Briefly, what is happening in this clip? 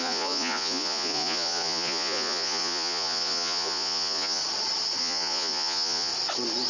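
Steady, high-pitched insect drone, with a few short calls now and then.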